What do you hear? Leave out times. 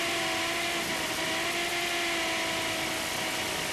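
Brushed-motor micro quadcopter's motors and propellers whining steadily in flight over a constant hiss.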